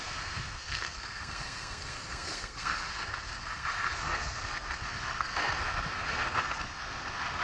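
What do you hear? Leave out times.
Wind buffeting a ski-worn camera's microphone, with skis hissing and scraping over groomed snow on a continuous downhill run.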